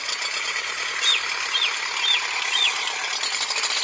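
Small electric motor and gearbox of a homemade mini toy tractor running steadily under load as it tows another toy tractor on a chain.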